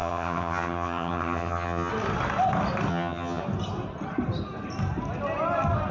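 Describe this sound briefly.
Basketball bouncing on a hardwood gym floor during live play, with sharp short knocks throughout over a steady murmur of crowd and player voices.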